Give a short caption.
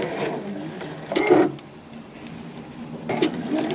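Electric sewing machine stitching a blind hem.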